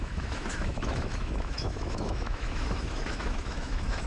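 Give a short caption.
Mountain bike ridden fast downhill over rocky trail, with a steady low wind rush on the camera microphone. Over it come frequent rattles and knocks from the tyres and frame striking rock.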